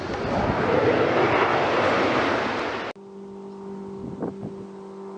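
A loud jet-like whoosh swells up and then cuts off suddenly about three seconds in. It gives way to a quieter steady two-note hum, with wind buffeting the microphone.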